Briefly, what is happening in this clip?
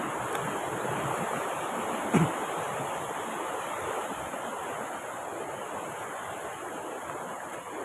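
River water rushing over rocks, a steady noise that slowly grows fainter.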